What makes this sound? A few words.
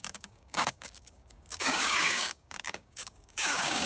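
adhesive tape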